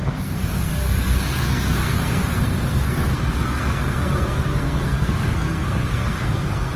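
Steady low rumble of road traffic and street noise in the background.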